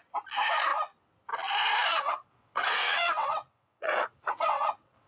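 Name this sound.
chicken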